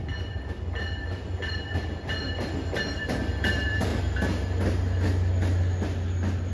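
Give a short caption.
MBTA commuter rail train approaching and rolling past, its low rumble building as it nears.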